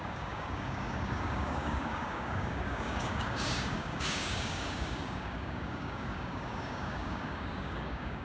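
City street traffic passing, with a sharp hiss of air brakes venting for about a second, a little under three and a half seconds in.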